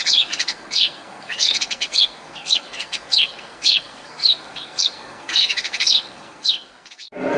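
Birds chirping: a run of short, sharp, high chirps repeating about twice a second, stopping about six and a half seconds in.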